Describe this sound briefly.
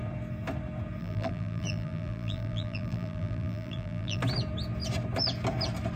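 Newly hatched chicks peeping.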